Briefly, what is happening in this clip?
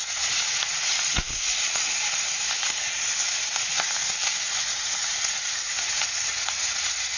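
Marinated rohu fish pieces frying in hot mustard oil in a wok, a steady sizzle, while a metal spoon scrapes and knocks against the pan now and then as the pieces are moved.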